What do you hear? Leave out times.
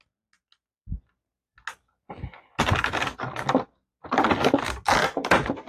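Clear plastic packaging tray and cardboard box being handled.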